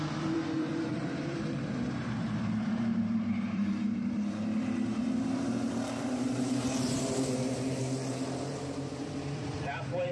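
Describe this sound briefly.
A pack of mini-truck race trucks racing on an oval, their engines revving and falling in pitch through the turns and down the straights.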